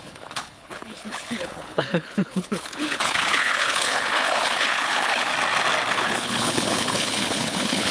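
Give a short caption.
A round plastic sled sliding down an icy snow slide.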